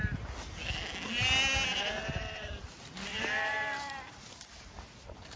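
Zwartbles sheep bleating, several wavering calls, two of them overlapping about halfway through. A brief low rumble at the very start.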